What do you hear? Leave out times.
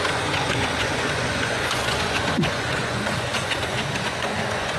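Model train running on layout track.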